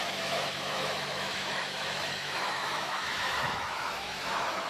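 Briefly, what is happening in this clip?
Electric high-pressure washer running, its water jet spraying steadily: an even hiss of spray over a steady motor hum.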